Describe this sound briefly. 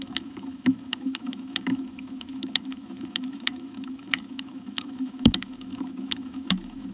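Rain falling, picked up by a trail camera: irregular sharp ticks of single drops hitting close to the microphone, a few much louder than the rest, over a steady low hum.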